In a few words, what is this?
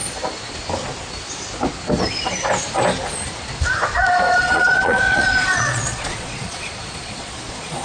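rooster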